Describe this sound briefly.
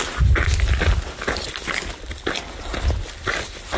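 A hiker's footsteps on a rocky dirt trail, with the tips of trekking poles clicking on the ground at a steady walking pace. Low rumbles on the microphone come and go several times.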